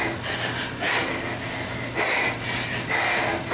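A woman breathing hard during kettlebell swings, with a short forceful exhale about once half a second in time with the swings.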